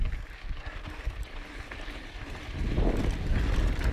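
Wind rumbling on the microphone as a mountain bike rolls down a dirt trail, with tyre and trail noise; it grows louder about three seconds in.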